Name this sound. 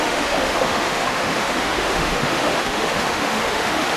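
stream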